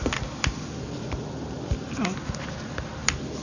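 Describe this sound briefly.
Handling noises: scattered light clicks and knocks.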